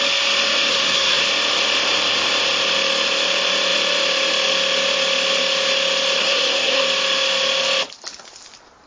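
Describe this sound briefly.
A 775 DC motor driving a 3D-printed external gear pump while it pumps water.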